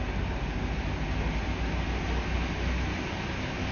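Sawmill machinery running steadily, a loud low rumble with a noisy hiss over it; the deepest part of the rumble eases about three seconds in.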